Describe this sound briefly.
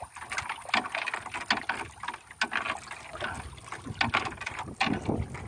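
A metal chain rattling and clinking as it is hauled hand over hand over the side of a wooden canoe.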